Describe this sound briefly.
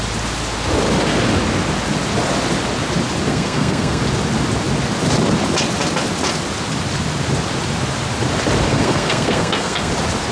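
Heavy rain falling steadily, with low rumbles of thunder swelling up a few times.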